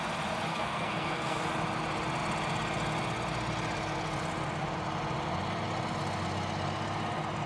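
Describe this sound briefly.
Claas Jaguar 970 forage harvester's V8 engine running steadily under load while it chops millet, mixed with the engines of the tractors pulling trailers alongside it.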